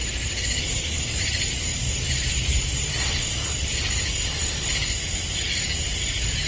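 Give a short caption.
Steady chorus of night insects, a continuous pulsing trill, over a low steady rumble.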